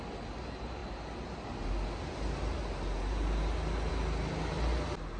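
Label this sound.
bus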